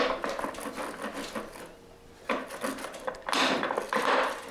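Metal parts clicking, rattling and scraping inside a 1995 GM 4L60E automatic transmission case as the sprag race is worked out by hand, with a louder stretch of rattling about three and a half seconds in.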